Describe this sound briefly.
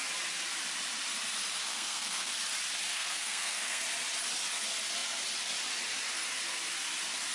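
Bachmann HO-scale Gordon model locomotive and coach running fast on the track.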